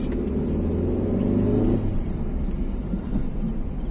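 Steady low rumble of road and engine noise inside the cabin of a moving Maruti Ertiga.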